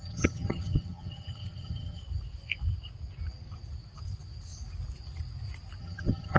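Insects trilling steadily in a high, even tone over a low rumble, with a few faint short clicks about half a second in and again near the end.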